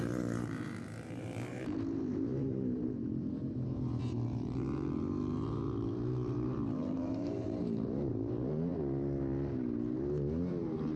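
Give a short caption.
Motocross dirt bike engine revving hard and falling back over and over as the rider accelerates and shifts on a dirt track.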